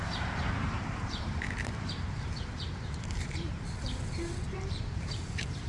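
Small birds chirping repeatedly in short, high notes over a steady low rumble, with one sharp click just before two seconds in.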